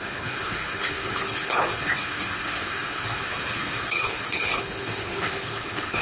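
Metal spatula scraping and clacking against a metal kadhai as chopped radish greens are stirred and pressed to release their water, a few sharp strokes spread out one to two seconds apart over a faint sizzle.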